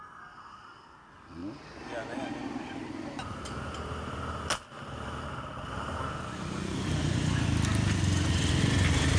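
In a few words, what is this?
gunshot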